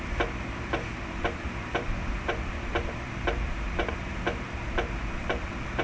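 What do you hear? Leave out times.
Snare-drum sticking exercise played back by notation software: an even, unbroken run of ticking strokes in steady time.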